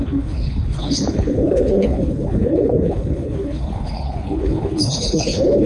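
Domestic pigeons cooing: several low, rolling coos one after another.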